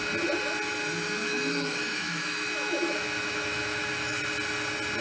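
DIY 5-axis CNC router carving XPS foam: a high-speed spindle runs steadily with a hiss as the long bit cuts, while the axis motors sweep up and down in pitch every second or so as the head moves.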